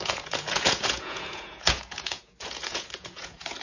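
Plastic packaging crinkling and rustling in a series of quick clicks as small items are handled, with one sharper tap a little under two seconds in.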